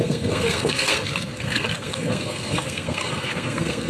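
Shallow muddy water sloshing and splashing as people wade through it and grope in the mud with their hands, with a few sharper splashes about a second in and again near two seconds.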